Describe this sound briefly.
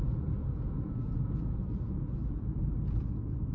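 Steady low rumble of road and engine noise inside a moving car's cabin.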